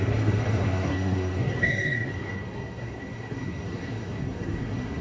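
A vehicle engine running steadily with a low, pulsing rumble, and a short high-pitched beep about one and a half seconds in.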